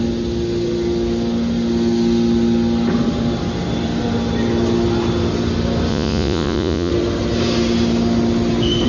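Hydraulic scrap-metal baler's electric motors and hydraulic pumps running: a steady mechanical drone with two humming tones that drop out and come back several times.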